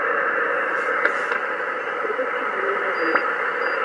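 Kenwood TS-450S HF transceiver receiving on upper sideband: a steady hiss of shortwave static held to a narrow voice band, the open channel between transmissions. Faint short pitched traces drift through the hiss near the end.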